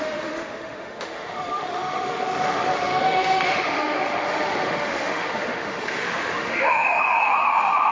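Ice hockey game in an indoor arena: voices from the rink and stands, with a single sharp knock of puck or stick about a second in. A loud, steady tone starts abruptly near the end.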